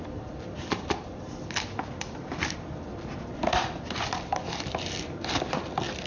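Crinkling and rustling of a paper lid and packaging being handled on an instant noodle bowl, with scattered light clicks and one sharper knock about three and a half seconds in.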